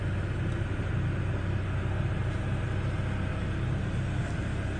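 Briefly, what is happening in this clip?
Old rice mill machinery running with a steady low hum.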